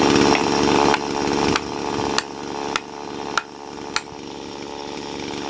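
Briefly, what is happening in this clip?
Two-stroke chainsaw running at full throttle as it cuts into the trunk of a standing dead tree.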